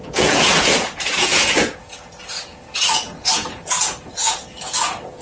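Close handling of a smartphone: a brief rustling scrape about half a second in, then a run of light taps and clicks, about two a second, as fingers work the screen.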